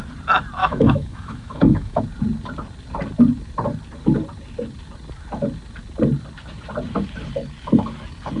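Water lapping irregularly against the hull of a small fishing boat, a string of short, uneven knocks.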